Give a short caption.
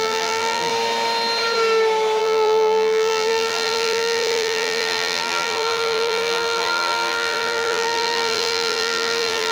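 Bissell PowerForce Compact bagless upright vacuum running on a rug, its motor giving a loud, steady high whine over a hiss of rushing air. The pitch dips briefly a few times.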